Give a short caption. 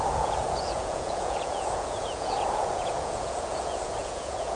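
Outdoor ambience: a steady, even rushing noise with a low rumble underneath.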